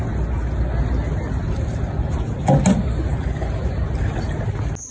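Steady low rumbling noise with two sharp knocks in quick succession about two and a half seconds in. Near the end it cuts to a quieter background with a steady high insect trill.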